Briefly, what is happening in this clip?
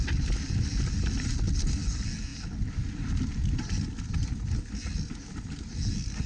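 Lapierre Zesty mountain bike rolling along a dirt trail: steady tyre noise with a few short knocks and rattles from the bike, under a low wind rumble on the camera microphone.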